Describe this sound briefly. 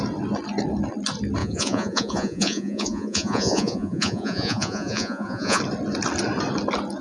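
Two people chewing and biting deep-fried puri dipped in haleem, close to a lapel microphone: irregular wet mouth clicks and soft crunches, over a faint steady hum.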